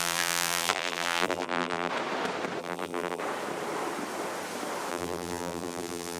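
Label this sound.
thunder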